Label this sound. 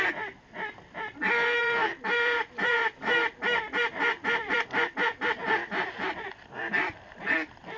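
duck call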